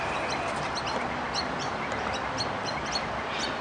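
Small birds chirping repeatedly over a low outdoor background. Near the end there is a single sharp knock: the cricket ball coming off the inside edge of the bat.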